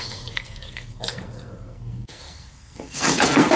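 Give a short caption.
Hands shredding boiled sheep head meat on a steel tray and dropping it into a pot of broth: soft wet squelches and splashes.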